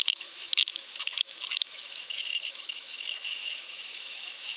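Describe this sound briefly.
Steady underwater hiss picked up through a trolled underwater camera's waterproof housing.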